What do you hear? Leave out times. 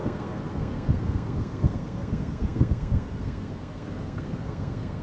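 A car rolling slowly along a dirt road: a steady low rumble of tyres and engine, with wind buffeting the microphone.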